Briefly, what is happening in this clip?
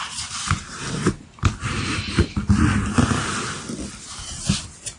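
Bone folder rubbing back and forth over glued cardstock, a dry papery scraping, pressing the layer flat to push out glue bubbles. A few sharp taps and knocks as the card is handled.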